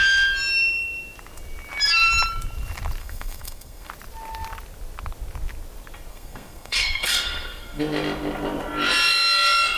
Gatter, GR 221
Gatter, Öffnen, Schließen, Wandern
17 July 2011